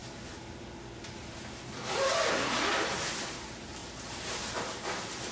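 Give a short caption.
Rustling of a cleanroom coverall's fabric as the wearer bends and moves, in a few bursts.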